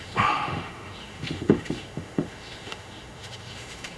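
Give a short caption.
Clicks and knocks of a brake master cylinder and its plastic reservoir being handled as parts are pressed into it.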